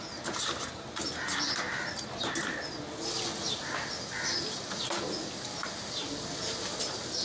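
Pieces of fried fish being shifted about in a steel bowl, giving scattered clicks and knocks against the metal, the sharpest about five seconds in. Birds chirp in the background throughout.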